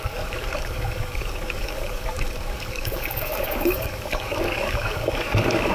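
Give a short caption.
Muffled underwater noise picked up by a camera held below the surface.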